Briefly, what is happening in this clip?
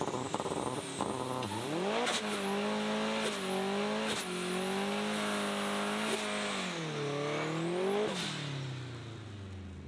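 Heavily turbocharged Volvo 745 (big Holset HX40 turbo) doing a burnout pull, wheels spinning: the engine revs climb and fall back several times.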